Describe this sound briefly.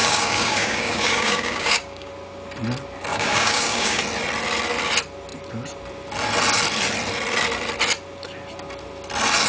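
Steel folding-knife blade drawn across the coarse 200-micron face of a diamond-dust sharpening plate, about a dozen long rasping strokes with short pauses between them, the first stage of sharpening a badly dulled edge.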